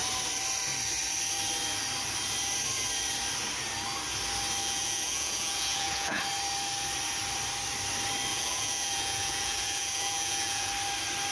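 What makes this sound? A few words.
vacuum cleaner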